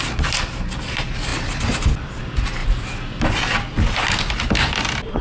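Plastic button-football discs being pushed and flicked across a wooden game board, giving a series of irregular sharp clicks and knocks over a steady background hiss.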